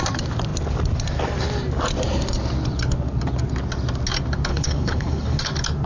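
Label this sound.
motorcycle chain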